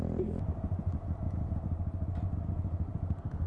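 Honda Grom's small single-cylinder engine running under way as the motorcycle rides in traffic, a steady, rough low rumble.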